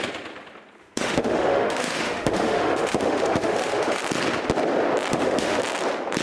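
Consumer firework cake going off. A sudden burst at the start fades over about a second. Then comes a steady dense crackle of crackling stars, cut by sharp launch reports about twice a second.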